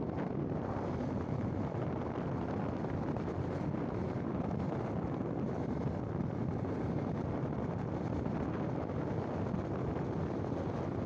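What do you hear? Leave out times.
Steady rush of wind buffeting the microphone of a moving motorcycle, with the bike's engine running beneath it.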